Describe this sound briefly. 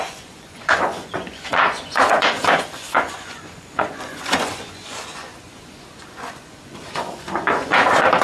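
Stiff silver-metallic photo pages of a wedding album being turned by hand.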